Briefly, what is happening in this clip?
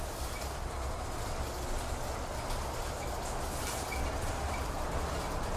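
A city transit bus running heard from inside its cabin: a steady low rumble from the drivetrain and wheels, with a faint whine that comes and goes and the odd rattle of the body and fittings.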